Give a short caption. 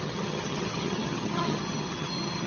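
Busy roadside traffic sound with engines running, voices in the background and vehicle horns honking.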